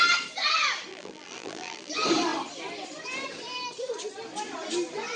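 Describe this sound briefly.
Children's high voices shouting and calling out over one another, with some adult speech mixed in.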